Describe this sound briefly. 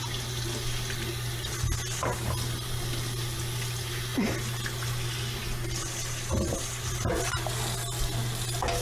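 Tap water running over chunks of fresh coconut in a metal colander.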